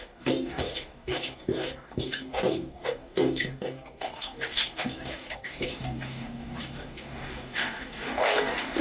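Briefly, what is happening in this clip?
Close-miked eating sounds of someone eating rice and curry by hand: wet chewing and lip smacking with many sharp clicks throughout, and fingers squishing food on the plate.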